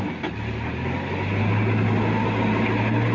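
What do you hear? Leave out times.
JCB backhoe loader's diesel engine running under load while it works its loader bucket, revving up and easing off several times.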